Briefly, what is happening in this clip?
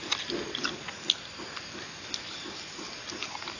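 A man chewing and gnawing grilled pork rib meat off the bone.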